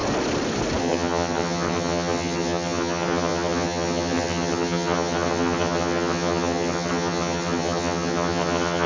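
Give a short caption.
DL2 motor draisine travelling along the rails, its engine running steadily and loudly under way, with the continuous running noise of the ride.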